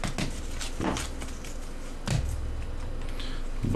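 Gloved hands handling a stack of trading cards: a few scattered light clicks and taps as the cards knock against each other, with a duller knock about two seconds in.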